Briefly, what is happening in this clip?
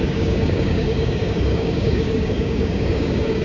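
Freight train cars rolling past close by: the steady noise of steel wheels on rail, with a steady whine running through it.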